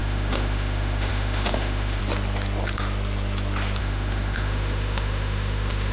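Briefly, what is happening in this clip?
Close-up eating sounds.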